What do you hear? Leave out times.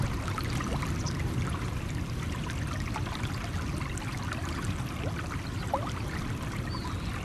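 Shallow stream water trickling and flowing steadily over stones.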